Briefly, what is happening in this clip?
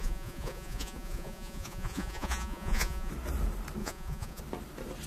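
Photocards and clear plastic card sleeves being handled on a tabletop: faint, scattered clicks and taps as cards are picked up, shuffled and slid into the sleeves, with a few sharper clicks standing out.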